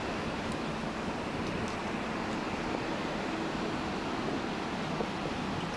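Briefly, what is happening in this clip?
Steady rush of wind on a cruise ship's open top deck.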